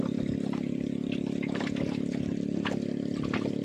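Water trickling and dripping from a wet fishing longline pulled hand over hand over the side of a small boat, with small ticks of line and hooks, over a steady low motor hum.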